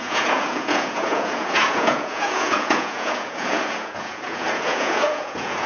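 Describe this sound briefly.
Latex twisting balloons squeaking and rubbing against each other as they are twisted and squeezed together.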